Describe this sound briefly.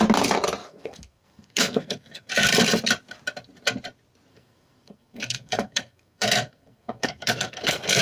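Casdon Washmatic toy washing machine running: its small battery motor turns the plastic drum with a steady whirr while a toy car tumbles and rattles inside.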